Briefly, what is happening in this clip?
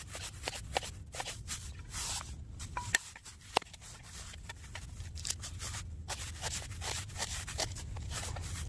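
Knife cutting up food, an irregular run of short slicing strokes and scrapes, over a steady low rumble.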